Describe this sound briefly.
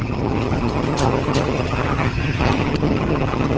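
Mountain bike ridden fast down a dirt forest trail: tyres rolling over packed earth and roots, with the bike knocking and rattling over bumps.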